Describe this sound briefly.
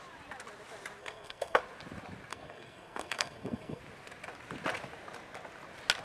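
Skateboards on a concrete skatepark: sharp, irregular clacks as boards hit and land on the concrete.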